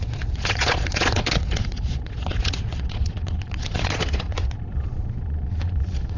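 Foil wrapper of a Panini Mosaic soccer trading-card pack crinkling as it is torn open and the cards are slid out, in bursts for about four and a half seconds. After that there are only a few faint rustles over a low steady hum.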